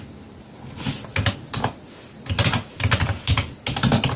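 Typing on a computer keyboard: quick runs of key clicks that start about a second in and go on in bursts.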